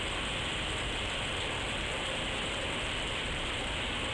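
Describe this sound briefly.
A Plasser & Theurer track tamping machine and ballast plough working side by side on adjacent tracks. Together their diesel engines and working gear make a steady, loud mechanical din.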